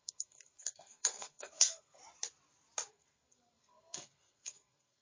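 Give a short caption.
Light, irregular clicks and taps of small plastic toys being picked up and set down.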